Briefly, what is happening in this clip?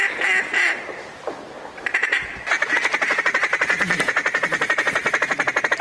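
Mallard duck calls blown in runs of quacks and fast feed chatter, with short pauses between runs.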